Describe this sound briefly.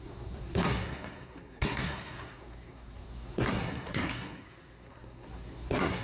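Fireworks going off in a steady series.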